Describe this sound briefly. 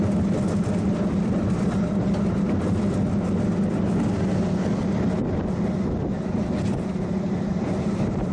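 WDM2A diesel-electric locomotive heard from inside its cab: the ALCO 251 V16 diesel engine drones steadily under the noise of the train on the rails.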